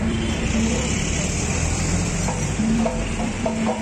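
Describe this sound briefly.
Street traffic with motorbikes and cars passing and several vehicle horn honks.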